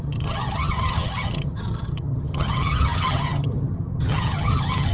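Fishing reel being cranked in three short bursts of about a second each while a big carp is reeled in. A low steady hum sets in underneath about two seconds in.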